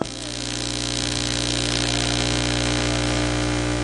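A sharp click, then a steady electrical hum and buzz through the sound system, growing a little louder over the first couple of seconds and then holding.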